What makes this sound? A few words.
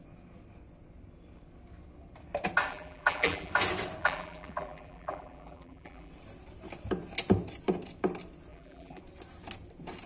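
pipe fittings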